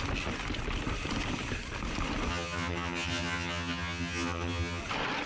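Radon Swoop 170 enduro mountain bike descending a dirt trail at race pace: tyres on dirt and loose stones, with many short knocks and rattles from the bike over bumps and low wind rumble on the camera microphone. A louder rush of noise comes just before the end.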